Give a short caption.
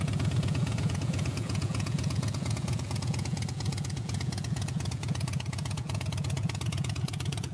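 A 2009 Harley-Davidson Heritage Softail Classic's V-twin engine with an aftermarket Vance & Hines exhaust, idling steadily.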